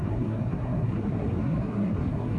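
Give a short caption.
Airbus A330-200 on approach, heard inside the cabin: a steady, low rumble of engine and airflow noise.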